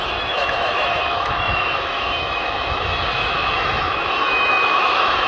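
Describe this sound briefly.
The six Progress D-18T turbofan engines of an Antonov An-225 Mriya running at taxi power: a steady jet roar with a high-pitched whine.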